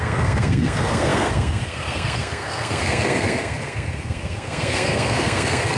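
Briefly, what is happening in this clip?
Small sea waves washing onto a sandy beach, the rush swelling and easing.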